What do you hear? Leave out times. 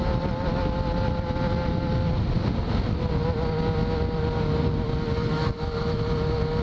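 Yamaha XJ6's 600 cc inline-four, fitted with an open, de-baffled exhaust, running at a steady cruising speed, its pitch drifting slowly up and down over a rush of wind and road noise.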